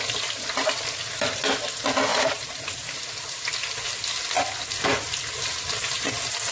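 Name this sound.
frying onions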